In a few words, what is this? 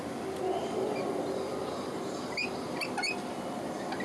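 lorikeet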